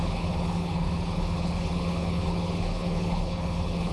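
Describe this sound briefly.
Cessna 172's piston engine and propeller running steadily at approach power, heard from inside the cockpit as a strong, even low hum.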